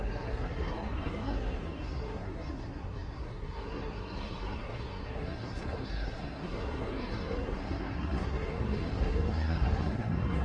Marktplatz, Halle (Saale), Deutschland - Sunday evening ambience, bells
Sunday evenig at Marktplatz, Halle. No cars around, surprising. Sound of trams, 6pm bells
(Sony PCM D50, Primo EM172)
Halle (Saale), Germany, 23 October 2016